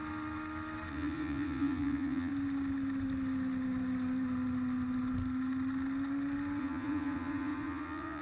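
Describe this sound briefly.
Motorcycle engine heard from on board while riding, its note rising and falling with the throttle through the bends.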